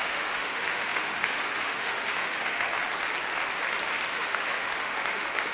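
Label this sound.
applause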